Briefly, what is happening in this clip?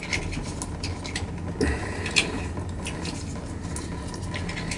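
A metal wire scraping and clicking against the brass valve and fittings at a heating-oil tank's outlet as it is pushed and worked up inside to clear sludge. There are irregular small clinks and scratches, a few louder knocks, and a steady low hum underneath.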